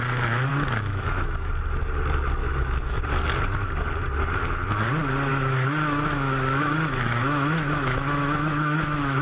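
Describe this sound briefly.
Dirt bike engine at full racing load, heard close up from the rear fender, revving up and falling back again and again as the rider accelerates and shifts across rough ground.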